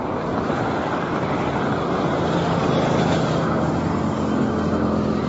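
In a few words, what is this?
engine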